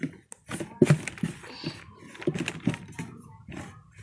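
Hands arranging cloths inside a plastic spin-mop bucket: irregular rustling and light knocks and clicks against the plastic, with a sharper knock about half a second in.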